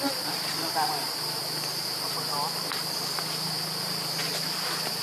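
Steady, high-pitched insect drone from the surrounding forest, with a few faint chirps and one sharp click about three seconds in.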